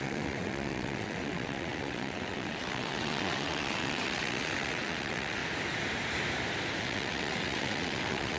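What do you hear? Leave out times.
Surf washing up a sandy beach.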